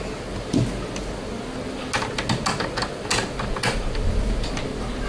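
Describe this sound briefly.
Small screwdriver tightening the screw that holds a hard drive in a PS4 Slim's hard-disk bay: irregular sharp clicks and ticks as the tool and screw are worked.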